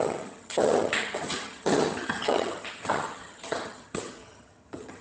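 Footsteps on a laminate floor in an empty, unfurnished room, about one and a half steps a second, each with a short echo. They grow fainter towards the end.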